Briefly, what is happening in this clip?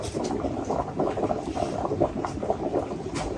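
Large pot of liquid boiling: steady bubbling and crackling with scattered small clicks.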